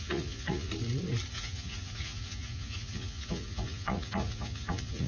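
Chorizo fried rice sizzling in a frying pan as a wooden spatula stirs it, a steady frying hiss broken by sharp scrapes and knocks of the spatula against the pan, the loudest a little past three and a half seconds in.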